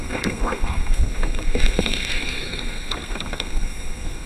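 Kayak paddle strokes: the blade dips and splashes in the water, with a few sharp knocks of the paddle against the plastic kayak, the loudest about half a second in.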